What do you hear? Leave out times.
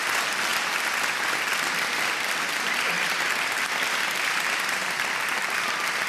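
Crowd applauding steadily.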